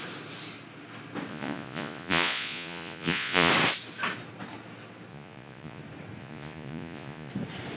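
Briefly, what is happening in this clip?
PET bottle blow moulding machine at work.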